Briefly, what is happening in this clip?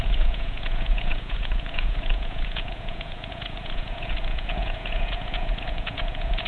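BMX riding heard from a helmet-mounted camera on a dirt track: a constant low rumble of wind buffeting the microphone, with many small clicks and rattles from the bike and camera over the bumps, and a steady hum underneath.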